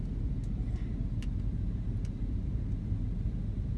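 Steady low rumble of an airliner's passenger cabin, with three faint light clicks.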